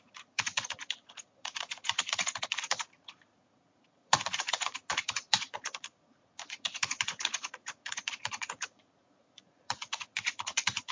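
Typing on a computer keyboard: four quick runs of key clicks with short pauses between them.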